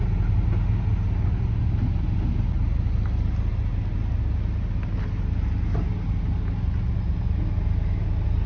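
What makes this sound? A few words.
truck engine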